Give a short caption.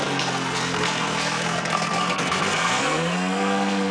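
A Four Winns boat's sterndrive inboard engine running out of the water on a garden-hose water feed, its propeller spinning in the air.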